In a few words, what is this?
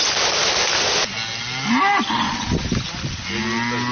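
cow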